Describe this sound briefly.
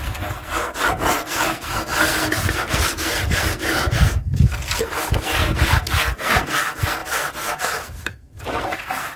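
A hand rubbing and pressing wet curd against the bottom of a large aluminium basin.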